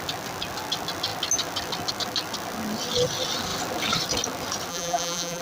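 Metal spoon scraping watermelon flesh off the rind into a steel pot of milk and ice: a faint, quick run of small clicks and scrapes, with a few louder scrapes about two and a half and three and a half seconds in.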